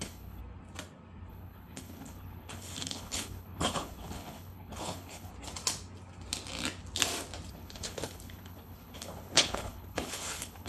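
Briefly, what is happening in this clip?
Cardboard shipping box being packed and closed: crinkling and rustling of packing material, with scattered clicks and scrapes as the flaps are handled and folded shut.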